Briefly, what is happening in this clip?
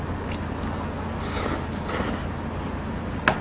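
Close-miked chewing of a mouthful of rice and kimchi.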